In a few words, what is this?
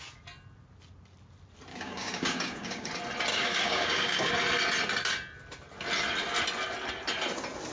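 metal equipment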